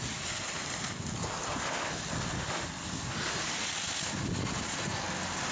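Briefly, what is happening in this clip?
Wind buffeting the microphone of a rider going up a chairlift: a rough, steady rush with a low rumble and several gusts of louder hiss.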